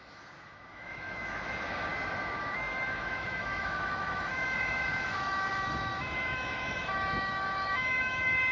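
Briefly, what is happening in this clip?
Sirens of several emergency vehicles passing on a motorway, their two-tone calls alternating high and low and overlapping, over steady traffic noise.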